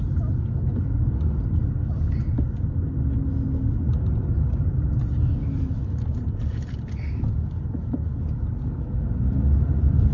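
Steady low rumble of a car's engine and tyres heard from inside the cabin while driving slowly, with faint voices now and then. The sound drops out for an instant near the end, then the rumble resumes.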